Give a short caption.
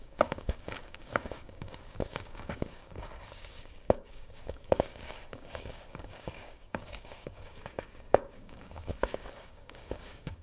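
Hands crushing and crumbling chunks of compacted baking soda over a plastic tub, close-miked: irregular soft crunches and snaps over a hiss of powder sifting through the fingers.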